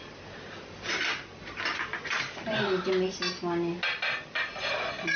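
Metal serving utensils clinking and scraping against plates as food is dished out, with several sharp clinks.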